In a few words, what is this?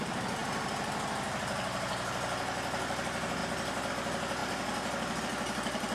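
motorcycle engine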